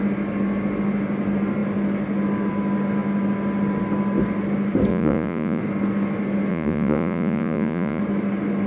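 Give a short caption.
A steady low electrical hum throughout, with faint wet chewing and squishing of rice and boiled kangkong being eaten by hand, and a few light clicks.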